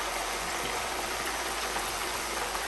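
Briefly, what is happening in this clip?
Chopped onion and garlic-ginger paste sizzling steadily in hot vegetable oil in a frying pan.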